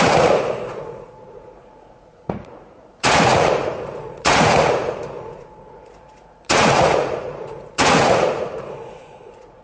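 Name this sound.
rifle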